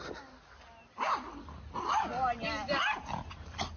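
A small dog barking and yelping in several short, high-pitched bursts, starting about a second in.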